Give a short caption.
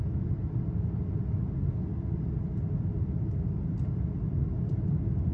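Steady low rumble inside the cabin of a Boeing 777-200ER on approach with flaps extended: the engines and the rush of air over the fuselage. It holds level throughout, with a few faint ticks.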